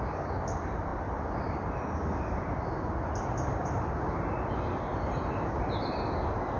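Scattered bird calls and short chirps, several of them, over a steady rushing background noise that is louder than the calls.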